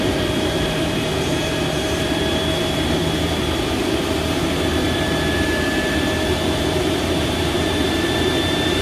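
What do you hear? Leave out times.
Hankyu 7000-series field-chopper electric train running, heard from inside the passenger car: steady rumble of wheels on rail under a whine from the traction motors and gears that rises slowly in pitch as the train gathers speed.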